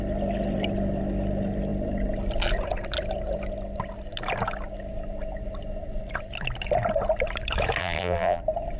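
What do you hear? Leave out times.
Sea water heard underwater through a submerged camera: gurgling and bubbling over a steady low hum.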